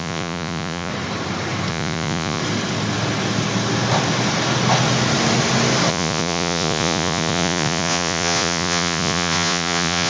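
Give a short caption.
Diesel articulated lorries driving slowly past one after another, engines running and tyres on wet tarmac.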